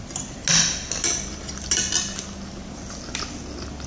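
Metal spoon and fork clinking against a plate: one sharp clink less than a second in, then several lighter clinks and scrapes.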